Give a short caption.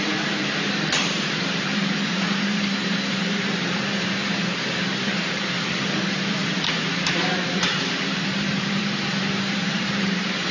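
Steady whir and hiss of an LED power-supply aging-test line, with cooling fans and machinery running and a low hum underneath.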